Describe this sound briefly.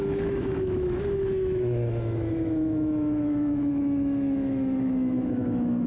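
BMW S1000RR's inline-four engine held at high revs under hard riding, heard from the bike itself together with wind rush. The engine note swells and sags slowly as the bike accelerates and slows, with a few short steps where it changes gear.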